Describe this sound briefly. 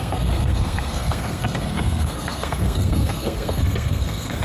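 Miniature 15-inch-gauge steam locomotive Hercules running into the station, its rumble growing louder as it approaches.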